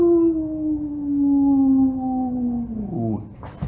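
A man's voice holding one long vocal note that slides slowly down in pitch, then drops away sharply about three seconds in. A short knock follows near the end.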